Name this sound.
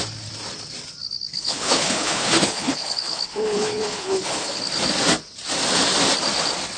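insect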